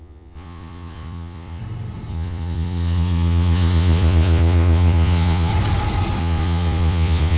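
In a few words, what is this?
diesel locomotive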